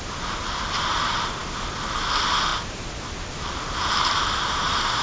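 Hiss picked up by a submerged camera in its waterproof housing, swelling and fading every second or so, with a few sharp clicks near the end.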